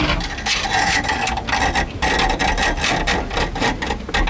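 Electrical wire being pulled by hand through a channel in a telehandler cab panel: irregular rubbing and scraping with light clicks as the cable drags along the panel.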